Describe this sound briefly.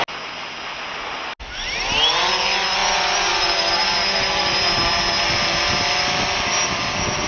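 Quadcopter drone (DJI Phantom 3 Special Edition) taking off.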